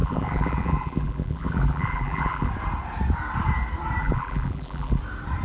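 A rooster crowing repeatedly, over the low thuds of footsteps and camera handling while walking.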